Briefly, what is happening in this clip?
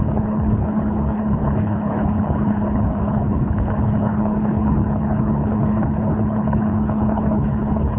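Royal Enfield Scram 411's 411 cc single-cylinder engine running under way at a steady cruising speed, its note holding a steady pitch.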